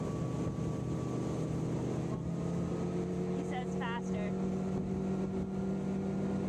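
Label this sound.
motorboat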